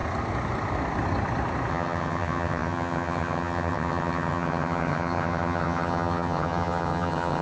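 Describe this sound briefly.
Volvo FM450 tractor unit's 13-litre straight-six diesel idling steadily.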